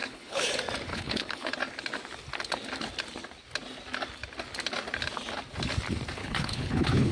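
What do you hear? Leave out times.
Mountain bike rolling over a rocky dirt track: the tyres crunch on loose stones and the bike rattles over the bumps in dense, irregular clicks.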